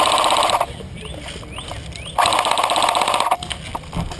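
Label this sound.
airsoft gun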